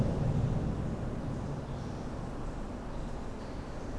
Dinant, Belgium - Charlemagne bridge
Inside the Charlemagne bridge, this is the discreet sound of the two alarm systems placed on the door. Its impossible to enter in a bridge without deactivate an alarm. Its understandable.